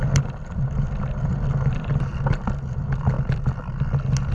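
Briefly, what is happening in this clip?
Mountain bike ridden fast over forest singletrack: a steady rumble of tyres and wind with frequent sharp rattles and knocks as the bike goes over bumps and roots.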